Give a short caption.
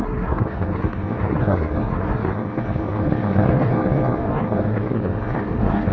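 Wind buffeting the microphone of a handlebar-mounted camera, mixed with tyre rumble on loose gravel, as an e-mountain bike rides fast.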